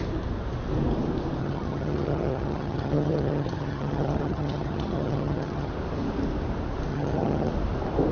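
Rain and wind noise on the microphone: a steady low rumble with a few faint ticks.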